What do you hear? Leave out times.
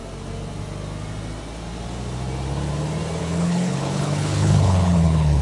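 Subaru Impreza 1.5i-S hatchback's 1.5-litre flat-four engine free-revved while parked, heard at the exhaust.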